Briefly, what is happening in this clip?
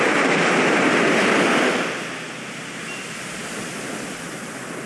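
Ocean surf.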